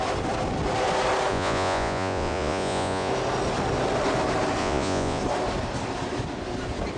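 Freight train passing close by: BNSF diesel locomotives going by at the start, then loaded coal hopper cars rolling past with a steady rumble and clatter of wheels on the rails. Wind is buffeting the microphone.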